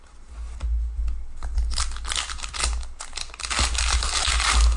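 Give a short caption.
Foil wrapper of a hockey card pack torn open and crinkled by hand, in two spells of crackling.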